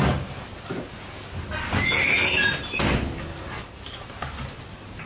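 Stainless steel roasting pan set down on a stainless steel counter with a sharp knock. About two seconds in it scrapes along the steel with a brief squeal, and a second metal knock follows about a second later.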